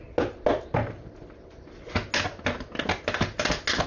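Tarot cards handled on a hard tabletop: three sharp taps in the first second, a short pause, then a quick run of clicks and slaps as the deck is shuffled and a card drawn.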